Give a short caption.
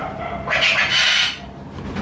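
Alexandrine parakeet calling: a few short calls.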